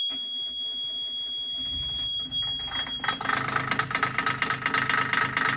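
Yanmar inboard marine diesel being started with the key: the panel's high warning buzzer sounds while the starter cranks, the engine catches and runs, and the buzzer cuts off about three seconds in once the engine is going.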